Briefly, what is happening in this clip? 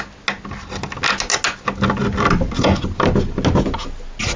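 Irregular rustling, rubbing and clicking of things being handled and moved about.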